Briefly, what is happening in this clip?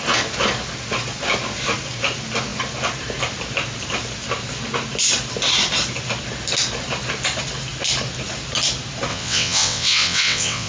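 Mouth-close chewing of a bologna sandwich and potato chips, with scattered small crunches and clicks.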